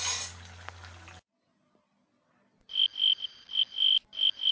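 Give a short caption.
Spatula stirring and scraping through a bubbling egg curry in a kadai: clinks and scrapes against the pan over the simmer.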